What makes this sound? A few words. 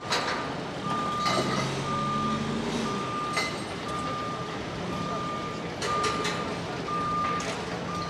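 reversing alarm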